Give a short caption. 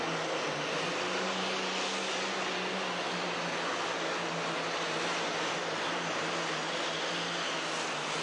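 Pro stock pulling tractor's turbocharged diesel engine running flat out under load as it drags the sled. It is loud and steady.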